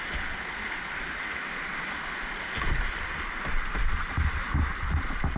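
Steady rushing hiss of whitewater rapids. About three seconds in, irregular low thumps and splashes from the kayak's paddle strokes start, as the boat pulls in beside a boulder.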